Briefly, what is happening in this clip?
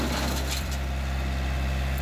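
2005 John Deere 990 compact tractor's diesel engine running steadily under load, driving a 6-foot King Kutter II PTO rotary tiller whose tines churn through the dirt, with scattered sharp knocks.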